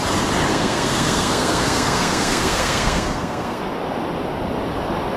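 Surf washing and foaming over rocks, with wind on the microphone. The sound turns duller a little past halfway and clears again near the end.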